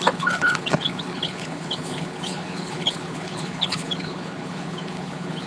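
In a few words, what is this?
chicken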